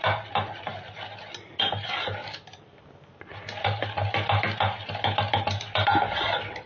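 Metal spoon stirring thick gram-flour batter in a steel bowl, clinking and scraping against the bowl's sides in quick repeated strokes, with a pause of about a second near the middle.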